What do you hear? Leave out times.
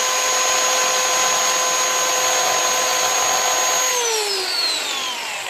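High-speed power tool spinning a carbide burr, grinding casting marks out of an aluminium cylinder head's exhaust port: a steady high motor whine over a rasping grind.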